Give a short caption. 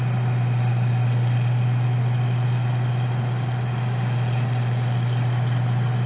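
Tracked combine rice harvester running as it cuts through the standing rice, its engine and threshing machinery making a steady low drone that holds even throughout.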